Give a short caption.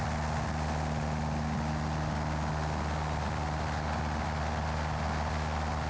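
Single-engine light aircraft's piston engine and propeller running at low power.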